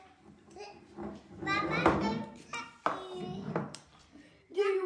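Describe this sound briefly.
Young children talking and babbling in short bursts, not clear enough to make out as words.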